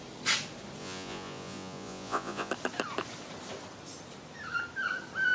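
A quick run of about six sharp clicks, then a few short squeaky calls from a young animal near the end.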